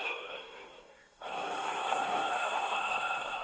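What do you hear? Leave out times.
Slow, deep human breathing close to the microphone.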